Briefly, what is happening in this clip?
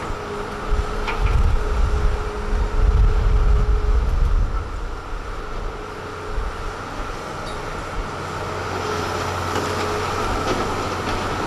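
Hitachi Zaxis 330LC excavator's diesel engine and hydraulics working under load as it digs and swings a full bucket over a dump truck, with a steady whine over a deep rumble.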